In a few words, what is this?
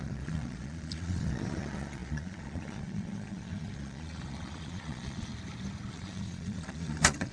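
jet ski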